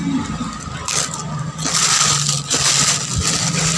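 Thin plastic bag rustling and crinkling as it is handled and lifted, in a few short bursts.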